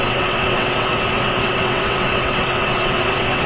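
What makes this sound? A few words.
electrical hum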